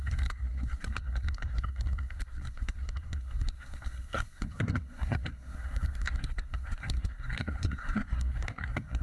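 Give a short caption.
Mountain bike riding down a rough dirt and stone trail, picked up by a microphone on the bike itself: a steady low rumble of tyre and wind noise with constant irregular rattling and clicking from the bike jolting over stones.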